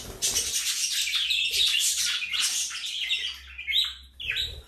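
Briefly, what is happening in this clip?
Budgerigars chattering and warbling.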